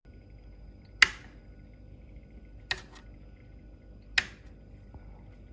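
Three sharp clicks about a second and a half apart, over a faint steady hum: the 3D printer's rocker power switch being flipped, with the printer staying dead because it is unplugged.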